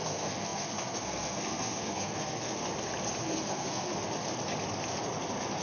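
Steady rain falling on a wet concrete floor and shallow puddles: an even hiss of many small drops hitting the water.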